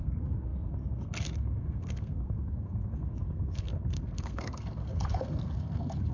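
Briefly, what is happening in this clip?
Seawater lapping and splashing, with short sharp splashes now and then over a steady low rumble.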